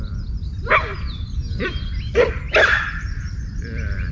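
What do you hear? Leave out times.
A dog barking in short single barks, about six of them spaced irregularly.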